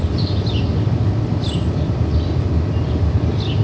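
Steady low outdoor rumble with a bird chirping over it: several short, high, falling chirps.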